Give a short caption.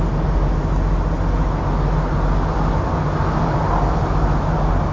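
Semi truck's diesel engine idling steadily, a low even hum.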